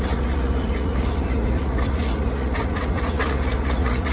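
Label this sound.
paintbrush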